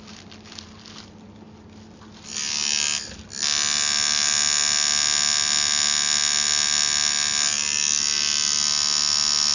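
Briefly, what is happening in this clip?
Custom-built tattoo machine buzzing steadily as it runs needles into skin.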